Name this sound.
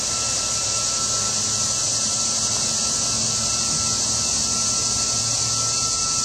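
honeybees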